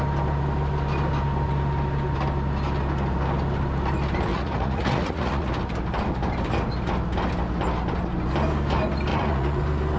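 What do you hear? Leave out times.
Fire truck engine running under way, its low note stepping up and down a few times.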